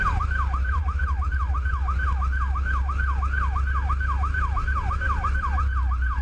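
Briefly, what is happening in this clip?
Fire truck siren sounding a fast yelp over the rumble of the truck's diesel engine.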